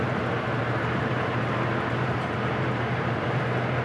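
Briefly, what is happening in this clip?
Class 55 Deltic locomotive's two Napier Deltic two-stroke opposed-piston diesel engines running steadily, heard from inside the cab as it moves along the line.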